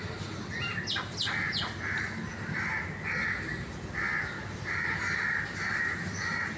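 A bird calling over and over in short calls, about two a second, after a few quick high chirps about half a second in.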